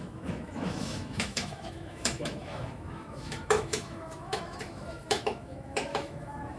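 Scattered faint clicks and light taps of hand work with a steel spoon and soft dough on a wooden board as a momo is filled and its wrapper pleated shut.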